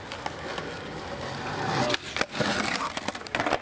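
Skateboard wheels rolling on concrete, growing louder, then about halfway through a harsh scrape against a concrete ledge followed by a run of sharp clacks as the board comes off and clatters away.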